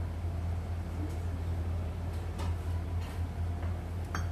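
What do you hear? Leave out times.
A steady low hum.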